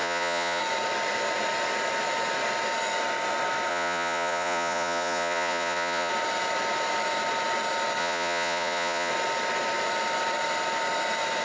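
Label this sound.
dryer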